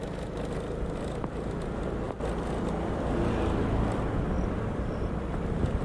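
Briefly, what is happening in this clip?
Honda scooter being ridden along a road at a steady, moderate speed: its small engine running under way, mixed with road noise.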